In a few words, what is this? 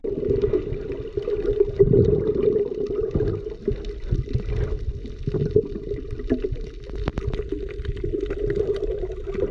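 underwater water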